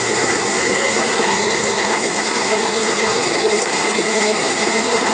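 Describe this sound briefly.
Countertop electric blender running steadily with a constant motor whine as it blends peeled orange segments into juice.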